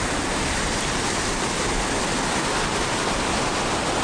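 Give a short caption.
Ocean surf washing onto a sandy beach, a steady rush of breaking waves, with wind blowing across the microphone.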